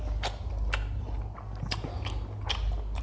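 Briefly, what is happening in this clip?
Close-miked chewing of a mouthful of noodles and corn fritter.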